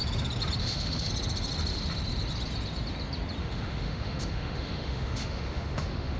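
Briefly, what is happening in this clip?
Birds calling over a steady low rumble.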